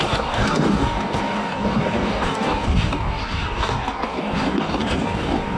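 Scattered knocks and bumps of handling aboard a small inflatable boat, over steady wind and water noise.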